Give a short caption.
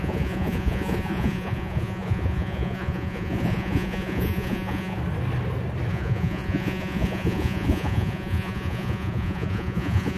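CSX mixed freight train rolling past: a steady low rumble of the cars with wheels clicking over the rail joints.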